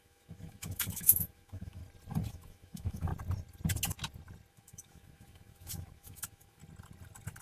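Rubber upper radiator hose and its clamp handled and pushed into place by hand: irregular knocks and rubbing, with two brief scraping hisses, one about half a second in and one about three and a half seconds in.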